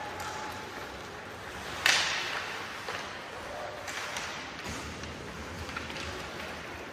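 Ice hockey play in an arena: one sharp, loud bang about two seconds in that rings on briefly, then a few lighter knocks, over a steady background of voices.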